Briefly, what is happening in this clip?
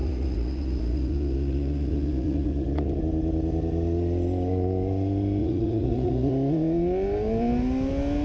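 Honda CB600F Hornet's 600 cc inline-four engine under way, heard from the bike with wind rushing past.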